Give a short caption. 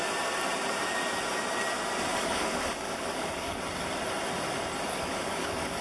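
Airbus A300-600R jet engines heard from the cockpit at flexible takeoff thrust, a steady loud roar with a low rumble from the takeoff roll.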